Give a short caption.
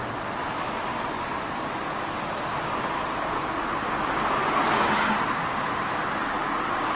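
Road traffic passing a tram that stands at a stop, heard from inside the car: a steady wash of cars going by.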